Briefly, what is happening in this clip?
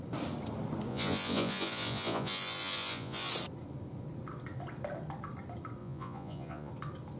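Hand tools knocking and clicking on the brake master cylinder and booster as the master cylinder is fitted.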